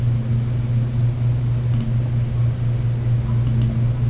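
Two faint computer-mouse clicks, about two seconds in and again under two seconds later, over a low steady hum.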